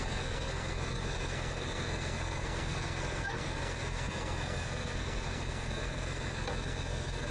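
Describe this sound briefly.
Jeep engine idling steadily while the vehicle sits stuck in deep mud.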